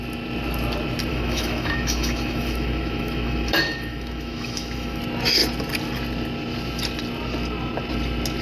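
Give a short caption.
Eating and food handling close to the microphone.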